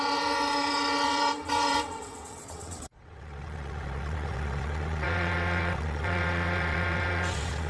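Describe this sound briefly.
A quick run of chirpy blips.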